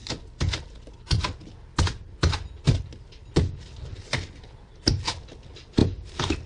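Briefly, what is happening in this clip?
A hand tool repeatedly striking and hacking at the foam packed under a fibreglass boat's dash.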